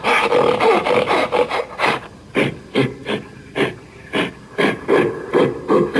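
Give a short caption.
Animal calls.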